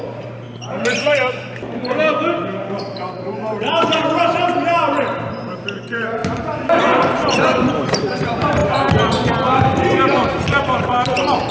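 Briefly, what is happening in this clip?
Basketballs bouncing on a hardwood gym floor, with many overlapping voices in a large gym. The sound grows louder and busier.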